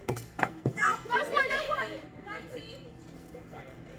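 Plastic KanJam flying disc landing short of the can and clattering on concrete: three sharp knocks in quick succession. A girl's voice exclaims right after.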